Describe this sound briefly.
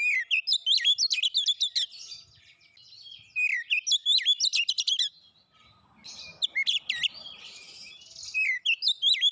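Male Oriental magpie-robin singing.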